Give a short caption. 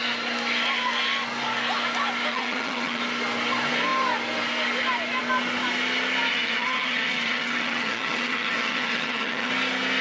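Chevy mega truck on 35.5-inch tractor tires grinding through deep mud, its engine held at steady high revs with an unchanging tone.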